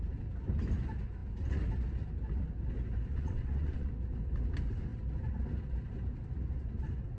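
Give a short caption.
City bus driving: a steady low rumble of engine and road noise.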